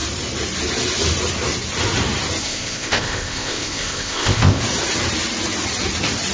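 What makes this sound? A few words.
shower spray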